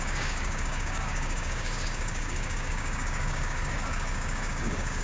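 Crane truck's engine running steadily, powering the hydraulic crane while it lifts a large tree log.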